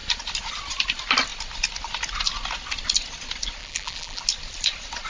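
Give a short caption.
Close-miked chewing and lip-smacking of mutton curry and luchi: a steady stream of wet, clicky mouth sounds with a few sharper smacks.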